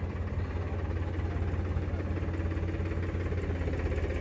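Powertrac Euro 50 tractor's three-cylinder diesel engine running at low revs as the tractor is driven slowly past, with a steady low beat that grows a little louder as it comes alongside.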